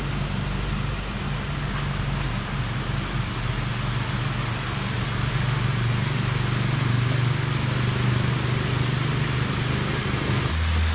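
A steady low motor hum over a haze of background noise, with faint high ticks scattered through it. Near the end the hum changes to a lower, steadier drone.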